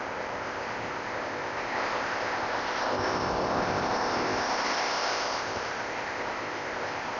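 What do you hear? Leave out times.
Storm surf on the Black Sea surging and breaking against a stone sea wall.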